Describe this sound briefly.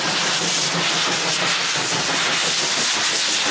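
Steam locomotive working under load as it approaches and passes close by.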